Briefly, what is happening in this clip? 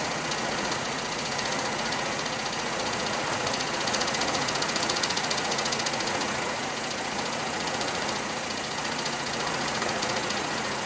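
Air-charged alpha Stirling engine, built on a Chrysler RV2 air-conditioning compressor, running steadily with no load on its propane flame heater, a constant mechanical running sound over a steady hiss.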